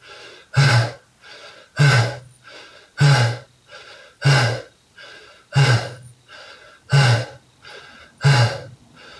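A man breathing hard and fast in recovery from exhaustion after hundreds of burpees: a strong, loud exhale about every second and a quarter, with a quieter in-breath between each.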